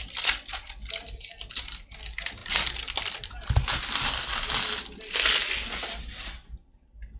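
Foil wrappers of Panini Court Kings basketball card packs being torn open and crumpled by hand, with a dull knock a little under three and a half seconds in. The handling dies down near the end.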